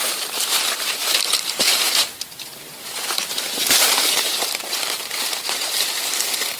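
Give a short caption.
Dry fallen leaves rustling and crackling as a hand pushes through the leaf litter to reach and pick Verpa bohemica mushrooms.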